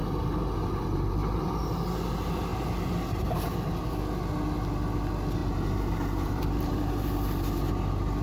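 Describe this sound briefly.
JCB 3DX backhoe loader's diesel engine running steadily under load while the backhoe digs and swings.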